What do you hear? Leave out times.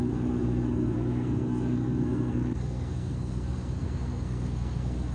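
Dash 8 Q300 turboprop engine and propeller drone in cruise, heard in the cabin beside the engine: a steady low hum with several steady tones.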